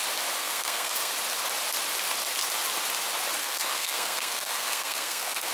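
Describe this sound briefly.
Light rain falling: a steady hiss with scattered sharp taps of single drops.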